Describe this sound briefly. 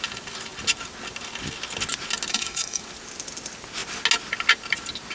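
Scattered faint clicks and taps of small metal embedded nuts, and the small tool pushing them, going into the holes of a 3D-printed plastic pulley ring.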